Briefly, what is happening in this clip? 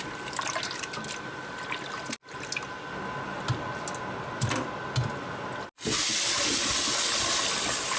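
Kitchen tap running into a stainless steel pot in a sink in two short stretches, between quieter spells of apple-snail shells clicking as they are stirred and rubbed in water.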